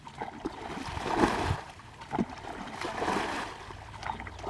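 Muddy water splashing as a black plastic bucket is dipped into a shallow pond and the water flung out, bailing the pond dry. Two main splashes, about a second in and about three seconds in.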